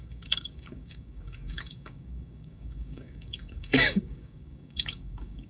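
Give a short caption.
Mouth sounds of someone sucking on a Chupa Chups hard-candy lollipop: small wet clicks of the candy against teeth and lips.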